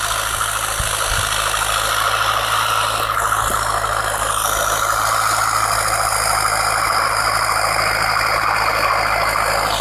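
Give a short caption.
Turbocharged, intercooled diesel engine of a Massey Ferguson 4275 tractor running steadily under load while it pulls a soil-working implement through the field, growing gradually louder as it approaches.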